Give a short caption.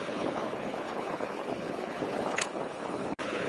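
Diesel engines of a Caterpillar tracked excavator and a loaded dump truck running under load, with dirt being dumped and scattered knocks.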